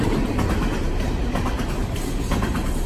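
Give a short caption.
Freight train passing close by.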